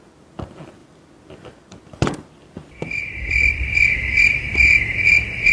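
Rhythmic insect-like chirping, like a cricket's: one high pitch pulsing about two and a half times a second. It starts about three seconds in over a low rumble, after a single sharp click a little past two seconds in.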